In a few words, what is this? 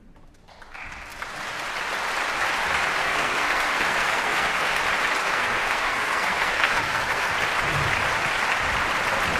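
applause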